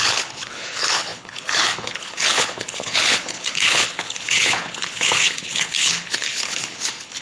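A large kraft-paper USPS Utility Mailer envelope being pulled and torn open by hand, the stiff paper crinkling and ripping in irregular strokes.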